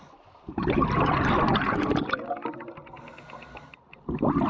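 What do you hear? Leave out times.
Scuba diver breathing through a regulator underwater.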